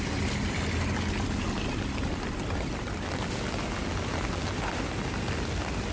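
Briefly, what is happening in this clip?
Rain falling steadily on the street.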